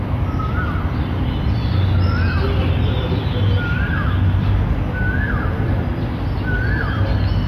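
A bird calling over and over: the same short chirp repeated about every second and a quarter, seven times, over a steady low rumble.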